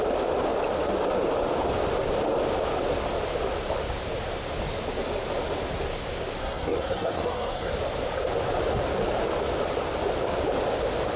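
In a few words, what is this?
sea waves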